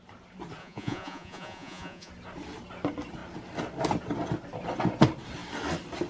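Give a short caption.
A pet dog close to the microphone, with sharp rips, scrapes and knocks as a cardboard shipping box's tape is slit and its flaps are pulled open onto packing paper.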